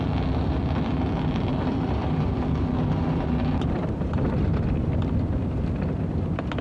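Steady road and engine noise of a moving car, heard from inside the car, with a few faint clicks about three and a half and six and a half seconds in.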